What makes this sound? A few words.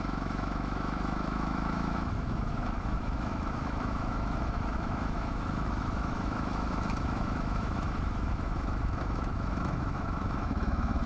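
motorcycle engine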